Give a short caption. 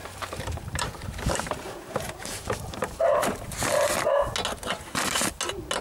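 Clicks, knocks and rattles of a plastic handlebar fairing being worked loose from an IZh Planeta 5 motorcycle by hand.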